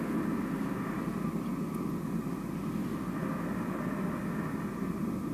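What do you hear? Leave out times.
Soundtrack of a short experimental documentary film played over a lecture hall's speakers.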